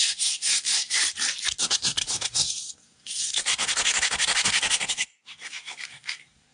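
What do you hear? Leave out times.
Hand sanding a small wooden block with coarse sandpaper: quick back-and-forth scratching strokes in several runs broken by short pauses, as the block is rough-shaped.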